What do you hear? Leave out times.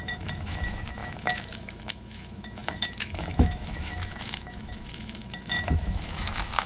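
Hands crushing and stirring white-fudge-covered pretzels in a glass bowl.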